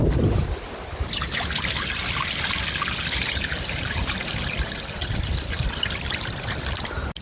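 Liquid poured in a steady stream from a plastic bowl into a metal wok already half full of liquid, splashing and trickling. It starts about a second in and runs for about six seconds.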